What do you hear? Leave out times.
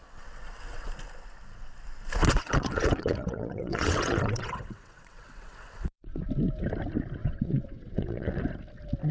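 Sea water surging and splashing over shoreline rocks.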